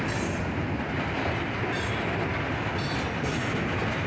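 Freight train of tank cars rolling past, a steady rumble of wheels on rail. Brief high-pitched wheel squeals come three times.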